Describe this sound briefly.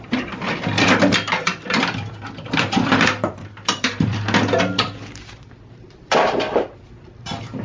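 SATA cables and their plastic connectors being unplugged and pulled out of a Dell PowerEdge T310 server's steel chassis: a run of irregular clicks, rattles and rustles.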